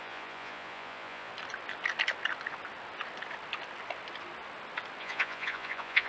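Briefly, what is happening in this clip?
Badger crunching peanuts.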